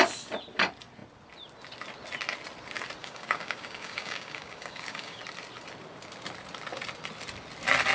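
Children's pedal go-kart rolling, its chain drive and wheels clicking and rattling. A few sharp clicks come in the first second, and a short burst of rough noise comes near the end.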